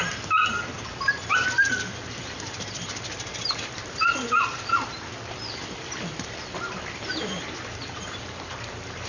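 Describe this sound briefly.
Belgian Malinois puppy giving short, high yips.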